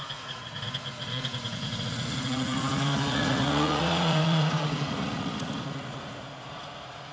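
1989 Arctic Cat Jag 340 snowmobile's two-stroke engine driving past at close range: it grows louder as it approaches, passes about four seconds in with a drop in pitch, then fades as it pulls away.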